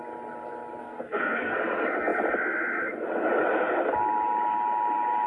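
Emergency Alert System attention signal, the steady two-tone alarm of 853 and 960 Hz, coming over an AM radio. About a second in, the tone is cut off by a harsh, noisy burst lasting about three seconds. Then the steady two-tone comes back.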